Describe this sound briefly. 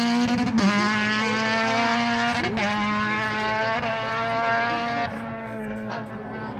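Rally car engine at full throttle on a closed stage, revving high and changing gear, its pitch climbing and dropping back again and again.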